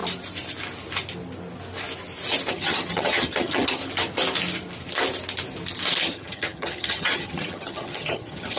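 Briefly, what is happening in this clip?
Aluminium foil crinkling and crackling as foil food wrapping is handled and a foil takeaway container is opened, in a run of sharp crackles that comes in clusters.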